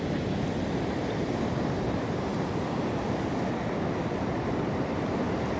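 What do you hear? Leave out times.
Steady wind rushing over the microphone, with choppy sea waves washing against a concrete breakwater.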